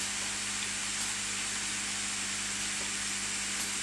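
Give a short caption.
Automatic cooking-oil bottle filling and capping machine running: a steady hiss over a low motor hum, with a few sharp clicks now and then.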